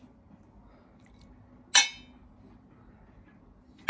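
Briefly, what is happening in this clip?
A metal ladle clinking against an enamel pot and a ceramic bowl as soft tofu pudding is scooped and served: four sharp clinks.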